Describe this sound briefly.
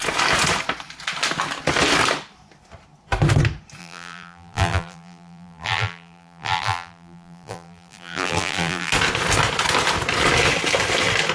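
A plastic bag of mixed berries rustling and crinkling as berries are tipped out and dropped by hand into plastic tubs of oats, making irregular clicks and taps. Busy runs of rustling and tapping alternate with a short spell of a few separate taps.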